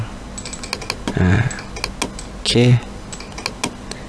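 Computer keyboard keystrokes: separate, irregular key clicks while text is entered into a text editor.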